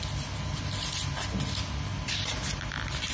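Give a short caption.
Heavy pages of a wallpaper sample book being handled and turned.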